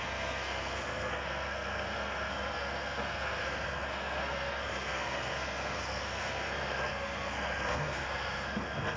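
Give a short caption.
Heavy diesel construction machinery running steadily, with a faint high whine held over the engine noise.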